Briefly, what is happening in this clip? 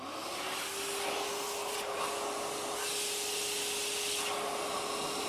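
Stainless-steel ROZEN automatic sensor hand dryer switching on as hands go under it.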